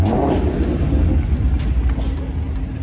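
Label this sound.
car engine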